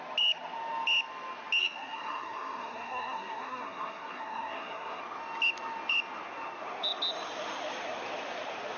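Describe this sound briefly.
Police escort sirens of a passing motorcade, several sounding at once.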